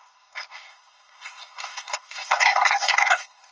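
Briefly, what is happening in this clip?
Scattered clicks, knocks and rustles of handling as a camera is set down on a plywood workbench and a hook-and-loop sanding disc is fitted to a random orbit sander.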